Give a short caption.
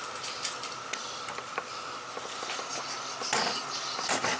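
A few sharp knocks.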